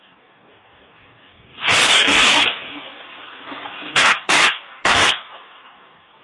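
Consumer fireworks lit in a bucket going off: a loud blast lasting nearly a second, a fizzing hiss, then three sharp bangs in quick succession.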